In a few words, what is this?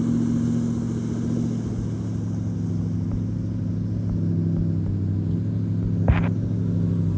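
truck engine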